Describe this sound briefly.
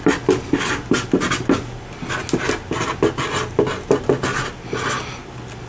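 Marker pen writing on a clear plastic display case.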